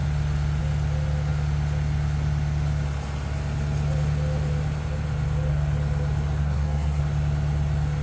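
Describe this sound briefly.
Diesel engine of a Tadano ATF 100G-4 all-terrain crane running steadily, driving the hydraulics while the crane holds a suspended catamaran.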